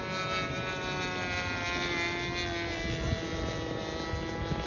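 Engine and propeller of a 40%-scale L4 Grasshopper radio-controlled model plane flying overhead: a steady drone whose pitch eases down a little about two seconds in.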